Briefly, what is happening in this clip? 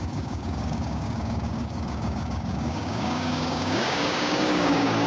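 Super stock drag cars' V8 engines.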